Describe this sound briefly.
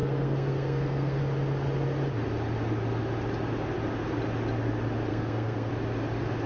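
Steady engine drone and road noise heard from inside a moving vehicle on the highway.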